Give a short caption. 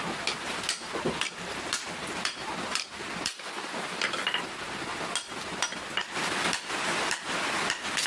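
Hand hammer blows on red-hot leaf-spring steel on an anvil, forging an axe head.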